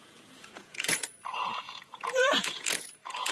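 Toy sounds: near quiet for about a second, then short bursts of mechanical whirring, clicking and rattling.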